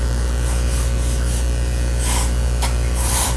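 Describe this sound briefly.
Graphite pencil sketching on drawing paper: several soft, irregular strokes made lightly with the side of the lead. A steady low electrical hum runs underneath and is the loudest thing throughout.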